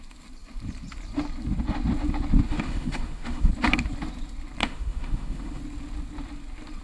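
Mountain bike rattling down a rough dirt singletrack: a low rumble of tyres and suspension with scattered sharp knocks and clicks from the bike over bumps, the loudest about four seconds in and again just before five seconds.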